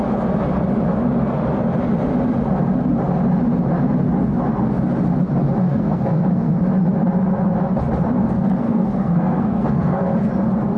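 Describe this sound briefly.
Tram running along ballasted track, heard from the driver's cab: a steady rumble of wheels on rails and running gear, with faint clicks here and there.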